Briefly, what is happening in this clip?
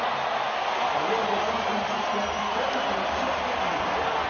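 A large stadium crowd cheering steadily after a touchdown, a dense, even wash of many voices.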